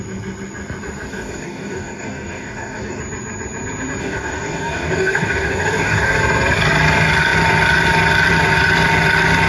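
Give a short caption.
The 24 V DC motor of a BY-10 welding positioner is running and turning the table, with a whine that changes as the speed knob is turned.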